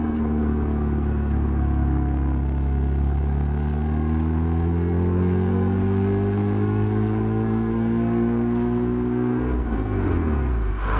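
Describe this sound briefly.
Mitsubishi Eclipse exhaust while driving.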